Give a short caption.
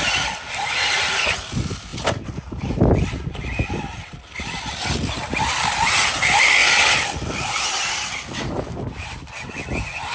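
Electric radio-controlled cars running on an off-road dirt track: tyres scrabbling and sliding on the dirt, with scattered knocks and scrapes.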